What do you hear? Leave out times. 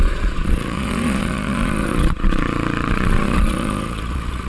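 Yamaha YZ426F four-stroke single-cylinder dirt bike engine revving up and down under riding.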